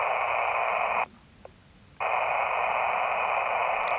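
Elecraft KX2 transceiver's receiver hissing with band noise on the 20-metre single-sideband phone band while no station is transmitting, the hiss narrowed to the receive filter's voice passband. It cuts out sharply for about a second in the middle, then comes back.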